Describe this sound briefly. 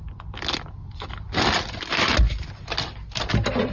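Plastic film crinkling and tearing, with sharp clicks and knocks, as wrapped frozen pork belly slices are handled in a frying pan.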